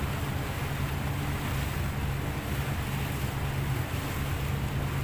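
A speedboat's engine running steadily under way, a constant low hum, with wind on the microphone and water rushing past the hull.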